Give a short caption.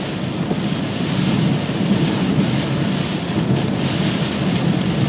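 Heavy rain on a moving car, heard from inside the cabin, mixed with the steady noise of tyres on a wet road.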